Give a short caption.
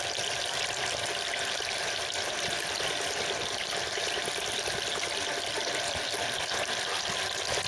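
Water running steadily into a small pond: an even pouring and trickling hiss that does not change.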